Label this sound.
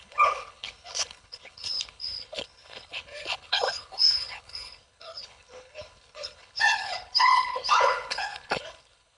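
dog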